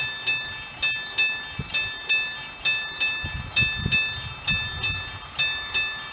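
A level-crossing warning bell ringing steadily, about three dings a second, while a freight train approaches. Irregular low rumbles sound beneath it.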